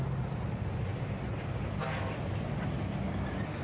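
A steady low motor hum, with one brief, sharper sound about two seconds in.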